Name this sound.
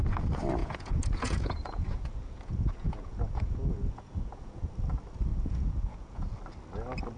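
wind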